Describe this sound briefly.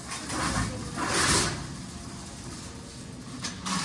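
Submersible hydraulic pump motor of an MEI hydraulic elevator running with a steady hum as the car rises.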